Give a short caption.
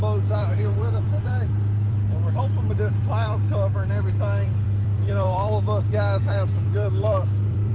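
90 hp Yamaha outboard motor running at a steady speed, a constant low drone that does not change.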